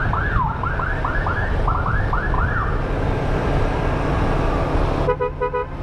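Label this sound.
siren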